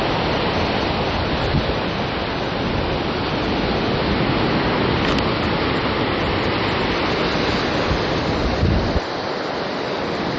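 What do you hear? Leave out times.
Wind buffeting the microphone over surf breaking against rocks below sea cliffs, a steady rushing noise with low rumble. It changes level abruptly several times.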